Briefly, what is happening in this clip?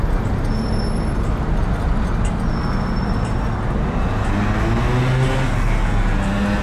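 City street traffic: the steady noise of passing cars.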